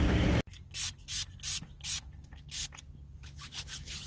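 Short scratchy rubs of hands and clothing brushing close to the microphone, coming in uneven strokes and growing busier near the end. Under a second in, a steady low outdoor rumble cuts off abruptly.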